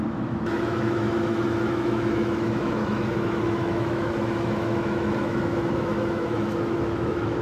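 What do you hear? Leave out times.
DAF LF 180 truck's four-cylinder diesel engine idling steadily, a constant hum with a steady whining tone over it.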